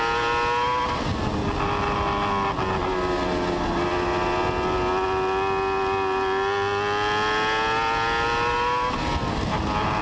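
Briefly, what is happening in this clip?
Dwarf race car's motorcycle-derived engine running hard at high revs, heard from inside the car.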